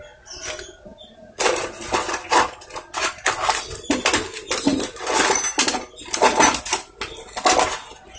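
Hands rummaging through small metal engine parts, picking out valve spring washers: bursts of clicking and rattling, starting about one and a half seconds in and running on with short pauses.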